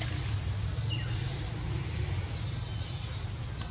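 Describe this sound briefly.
Forest ambience: a steady high insect buzz with a low rumble underneath, broken by a couple of short bird chirps and a few faint clicks.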